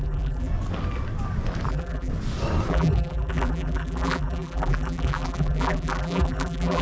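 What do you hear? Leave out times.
Footsteps crunching on a gravel path, with the chatter of other people's voices in the background.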